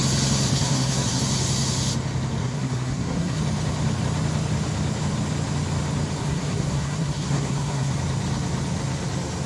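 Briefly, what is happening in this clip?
Vehicle engine running steadily with road noise, heard from inside the cab while driving on the highway.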